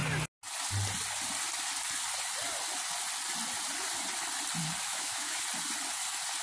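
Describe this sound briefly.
Small waterfall at medium flow, water pouring and splashing down over rocks into a pool in a steady, even rush.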